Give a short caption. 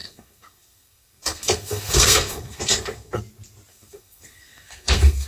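Wooden knocks and clacks of a floor loom being worked.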